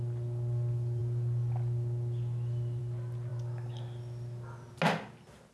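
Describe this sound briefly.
A steady low droning hum with a held higher tone under it, with a few faint clicks.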